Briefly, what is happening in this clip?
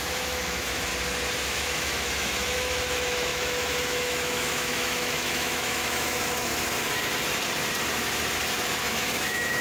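Self-propelled track maintenance machines running past on the rails.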